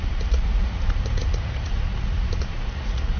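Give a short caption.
A handful of scattered, sharp clicks of a computer mouse, over a low, steady hum.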